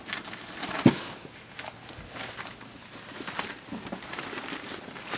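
Puppies scuffling on newspaper during play: paws pattering and the paper rustling and crinkling, with one loud bump just under a second in.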